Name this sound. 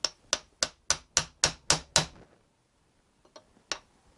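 hammer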